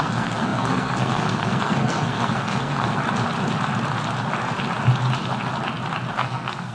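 Audience applause, dense steady clapping that dies away near the end.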